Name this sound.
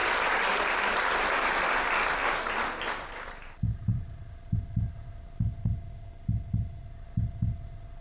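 heartbeat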